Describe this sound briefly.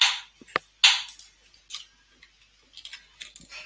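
Computer keyboard and mouse clicks while code is edited.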